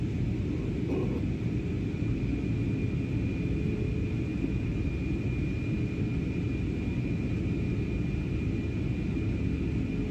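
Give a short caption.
Steady cabin noise of a jet airliner in flight: the low, even roar of the engines and rushing air heard inside the cabin, with a faint steady whine over it.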